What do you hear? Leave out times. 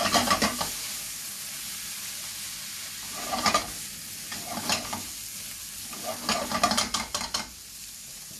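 Prawn fried rice sizzling steadily in a non-stick frying pan.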